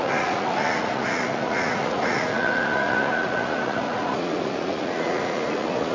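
A bird calling five times in a quick, even series, about two calls a second, over a steady background hum.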